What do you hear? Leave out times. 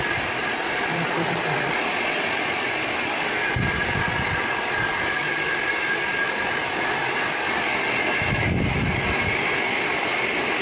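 Handheld hair dryer blowing steadily on wet, freshly bleached hair: a constant rush of air with a thin steady whine.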